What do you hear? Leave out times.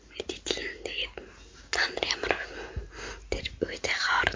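A girl whispering close to the microphone in short, breathy phrases.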